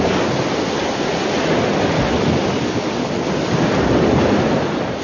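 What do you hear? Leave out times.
Wind buffeting the microphone.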